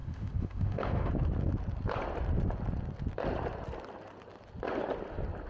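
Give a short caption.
Fireworks display.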